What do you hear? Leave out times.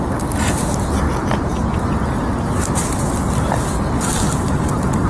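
Mute swan working its nest: dry reed and straw crackling and rustling in short bursts as it moves the stems with its bill, over a steady background hiss.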